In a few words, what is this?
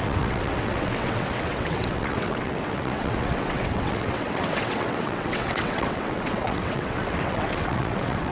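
ocean waves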